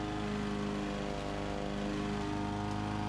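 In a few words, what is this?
lawnmower engine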